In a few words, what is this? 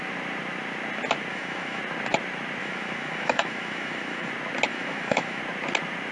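computer mouse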